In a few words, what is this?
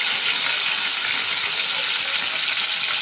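frying food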